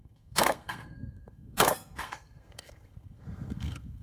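Two shots from a 9mm Glock 17 Gen 5 pistol, about a second and a quarter apart, each followed by a fainter second crack. A thin metallic ringing from struck steel targets hangs on after the first shot.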